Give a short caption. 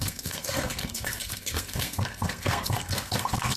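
Pine disinfectant cleaner poured from a gallon jug, splashing steadily onto sponges and suds in a plastic basin.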